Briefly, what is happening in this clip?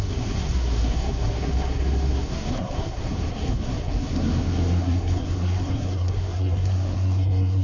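Toyota 4A-G 5-valve twin-cam inline-four running in an AE86 Trueno, heard from inside the cabin while driving.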